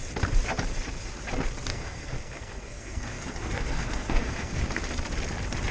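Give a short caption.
Rocky Mountain Slayer full-suspension mountain bike rolling downhill over a dirt and loose-rock trail: tyres crunching over stones.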